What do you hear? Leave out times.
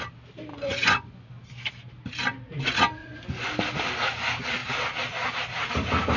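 A mason's hand tool scraping against a rough cement wall: a few separate scrapes and knocks.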